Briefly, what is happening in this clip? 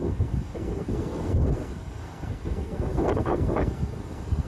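Wind buffeting a phone's microphone, a low rumbling noise that surges in irregular gusts.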